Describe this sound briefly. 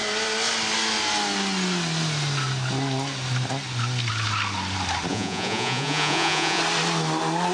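Fiat Cinquecento rally car's small engine revving hard, its pitch climbing and dropping again and again as the driver accelerates, lifts and shifts through corners, with tyres squealing under hard cornering.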